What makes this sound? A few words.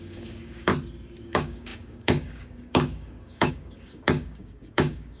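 knocking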